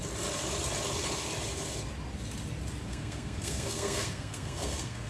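Busy street traffic of motor scooters and cars: a steady low rumble with engines swelling and fading as vehicles pass, and a scooter passing close near the end.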